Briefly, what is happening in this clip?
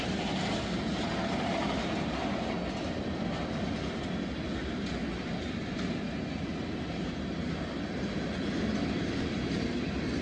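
Freight cars of a Norfolk Southern manifest train, tank cars and covered hoppers, rolling past at steady speed, their steel wheels rumbling continuously on the rails.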